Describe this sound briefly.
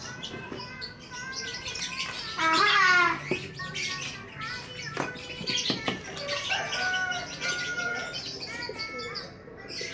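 Birds chirping in short calls throughout.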